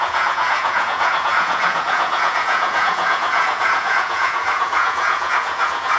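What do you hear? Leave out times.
Simulated steam chuffing with hiss from a Roco HO-scale steam locomotive's DCC sound decoder, in a fast, even rhythm as the model runs.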